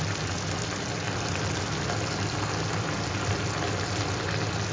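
Tomato broth with moringa pods simmering in a frying pan: a steady, even bubbling hiss, with a low steady hum underneath.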